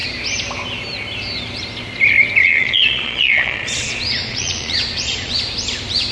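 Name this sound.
cockatiel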